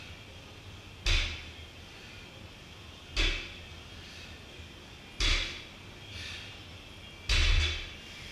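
Loaded barbell with rubber bumper plates set down on a wooden lifting platform four times, about every two seconds, as deadlift reps touch the floor. Each is a heavy thud with a brief rattle, and the last is the loudest.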